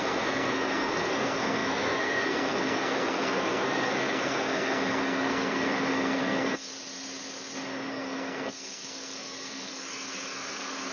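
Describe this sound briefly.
Stationary R62A subway train humming steadily at an underground platform.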